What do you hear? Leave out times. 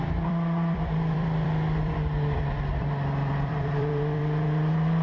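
Holden LC Torana GTR XU1's straight-six engine under racing load, heard from inside the cabin.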